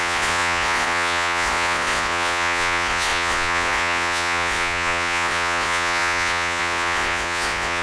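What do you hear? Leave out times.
Audience applauding: many people clapping, starting suddenly, holding steady.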